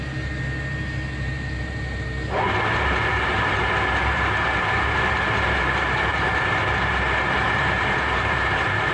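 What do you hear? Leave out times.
Monarch 610 Hydro Shift tool room lathe running with a steady hum from its 10 hp motor and headstock.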